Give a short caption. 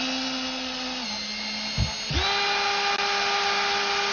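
Cordless drill drilling a hole into a wooden board.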